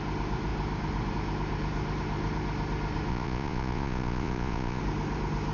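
Large transit bus idling at the stop: its engine gives a steady, even low sound, with a fainter steady higher whine above it.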